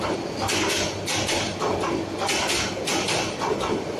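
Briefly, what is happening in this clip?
Intercity passenger coaches passing close at speed: a steady rolling rumble with the wheels clattering over rail joints in irregular clacks.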